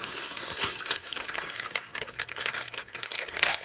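Dry cookie mix pouring out of a crinkling plastic bag into a stainless steel mixing bowl: a rustling hiss with many small sharp clicks and crackles, densest at the start.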